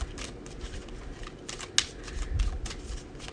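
A deck of tarot cards being shuffled by hand: a run of soft, irregular card clicks, with one sharper snap about two seconds in.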